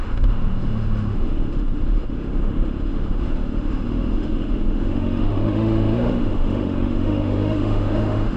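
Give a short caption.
Pit bike engine heard close up while riding, revving up and down with the throttle, its pitch rising and falling again and again.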